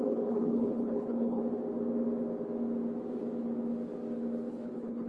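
Several large gongs ringing together in a sustained, shimmering wash of overlapping tones as they are played with a mallet. The sound holds steady and eases slightly near the end.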